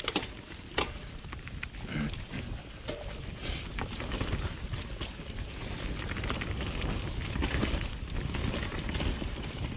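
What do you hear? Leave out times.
Mountain bike ridden fast down a dirt trail.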